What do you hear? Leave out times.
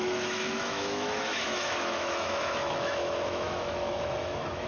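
First-generation Chevrolet Camaro drag car at full throttle down the strip, the engine's pitch climbing and stepping at gear changes.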